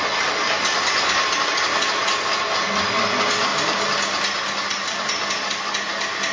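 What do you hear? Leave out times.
Many pots and pans being beaten with spoons from balconies across the neighbourhood, a dense, unbroken metallic clatter of countless overlapping strikes: a pot-banging noise protest.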